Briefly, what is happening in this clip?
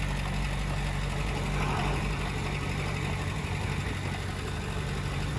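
Komatsu D20P bulldozer's diesel engine running steadily at an even speed.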